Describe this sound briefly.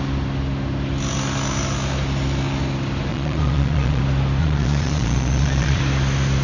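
Underground construction-site noise: a steady low machinery hum with the hammering of a handheld electric demolition hammer chipping concrete.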